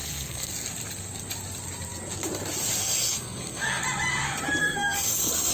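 Noodles being slurped in short hissy draws. A rooster crows once in the background, about three and a half seconds in.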